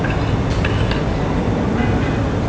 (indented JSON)
{
  "date": "2021-06-28 21:12:00",
  "description": "\"Terrace at sunset with swallows and guitar recording in the background in the time of COVID19\" Soundscape\nChapter CLXXVII of Ascolto il tuo cuore, città. I listen to your heart, city\nMonday June 28th 2021. Fixed position on an internal terrace at San Salvario district Turin, More than one year and three months after emergency disposition due to the epidemic of COVID19.\nStart at 9:12 p.m. end at 9:24 p.m. duration of recording 13'36'', sunset time at 09:20.",
  "latitude": "45.06",
  "longitude": "7.69",
  "altitude": "245",
  "timezone": "Europe/Rome"
}